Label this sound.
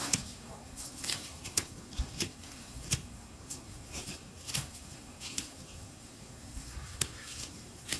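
barley stalks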